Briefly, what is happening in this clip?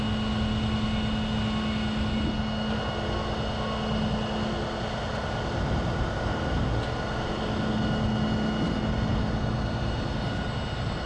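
Heavy diesel engine running steadily, with a thin high-pitched whine held over it.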